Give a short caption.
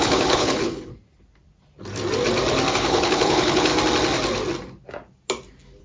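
Singer 221K Featherweight electric sewing machine stitching through fabric, running in three long runs with brief stops between, its pitch rising as the motor gets up to speed at each start.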